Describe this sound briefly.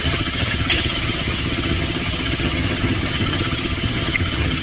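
ATV engine running with a steady low drone while riding a rough dirt trail, with the machine rattling over the ground.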